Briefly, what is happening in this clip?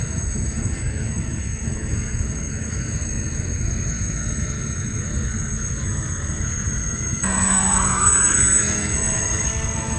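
Radio-controlled Magnus-effect twin-rotor aircraft in flight, its motors and spinning rotors droning over a steady low rumble.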